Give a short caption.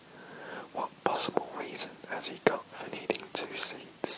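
A man whispering, reading aloud in phrases with short pauses between them.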